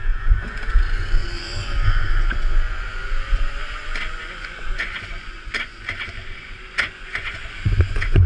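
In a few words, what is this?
kart engine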